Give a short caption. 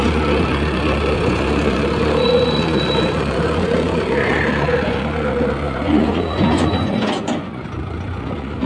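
Mahindra Arjun Novo tractor's diesel engine running steadily while it tows a trailer past.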